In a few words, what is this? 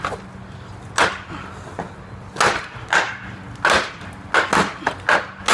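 hammer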